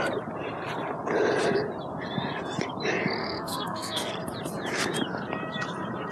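A person breathing hard, two heavy breaths near the start and about one and a half seconds in, with clicks from a phone being handled and faint bird chirps.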